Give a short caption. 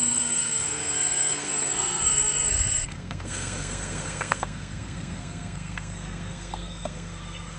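Electric motors and propellers of Parkzone Albatros and Durafly SE5a RC foam biplanes whining in flight, the pitch sliding slowly up and down as the planes pass.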